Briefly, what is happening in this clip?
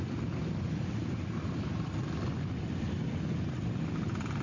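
A convoy of many motorcycles riding slowly past, their engines running together in a low, steady drone.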